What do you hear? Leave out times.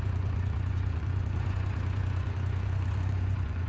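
Old farm tractor engine running.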